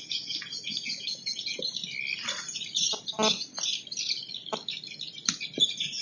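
Birds and insects chirping continuously, a dense high chorus, over scattered knocks, clicks and rustles of a tent's poles and fabric being handled, with one sharp click about five and a half seconds in.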